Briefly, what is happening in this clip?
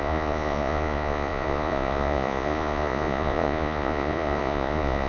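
Tokaido Shinkansen N700S trainset passing steadily at slow speed, under a snow speed restriction.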